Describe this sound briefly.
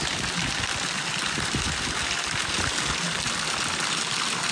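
Steady splash and trickle of water, a fountain jet pouring into a swimming pool.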